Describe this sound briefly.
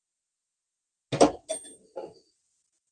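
Clicks and knocks of hand work with tools and small parts.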